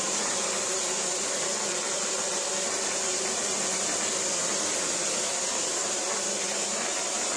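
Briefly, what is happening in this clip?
Cement plaster spray gun blowing mortar onto a wall.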